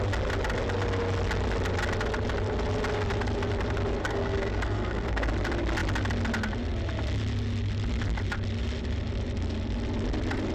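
Kaabo Wolf Warrior GT Pro electric scooter on the move: a heavy rumble of road and wind noise with rapid rattling clicks, over a hub-motor whine. The whine drops in pitch as the scooter slows about six seconds in, and rises again as it speeds up near the end.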